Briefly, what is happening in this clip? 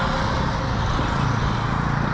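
Busy road traffic: motorcycle taxis and cars passing steadily close by.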